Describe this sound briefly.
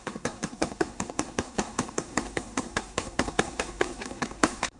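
Hand whisk beating a wet mixture in a bowl.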